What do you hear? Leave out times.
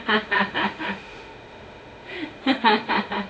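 A woman laughing into a paper bag held to her face: three bursts of laughter, each a quick run of ha-ha pulses.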